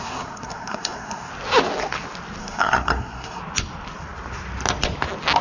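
Small screwdriver prying plastic retaining clips out of a Honda CR-V roof-rail channel: scraping and a few sharp plastic clicks and snaps, the sharpest a single click a little before four seconds in and a quick pair about five seconds in.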